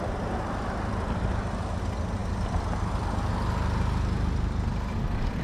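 Steady low rush of wind and road noise on an action camera's microphone while riding a bicycle, with road traffic mixed in.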